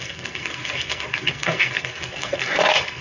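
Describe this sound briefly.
Kitchen utensil clatter at a large aluminium pot of fried rice.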